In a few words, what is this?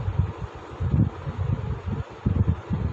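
pen writing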